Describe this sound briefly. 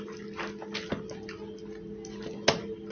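Wet eating sounds of fish curry and rice eaten by hand: irregular short smacks and squishes from fingers working through curry and picking at a fish head, and from the mouth. A steady low hum runs underneath.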